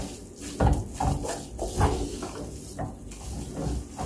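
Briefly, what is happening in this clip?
Wooden spoon stirring and tossing rice vermicelli in a large stainless steel pot, with irregular soft knocks and scrapes against the pot.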